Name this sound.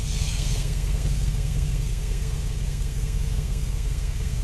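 car engine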